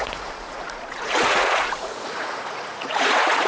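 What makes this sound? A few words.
water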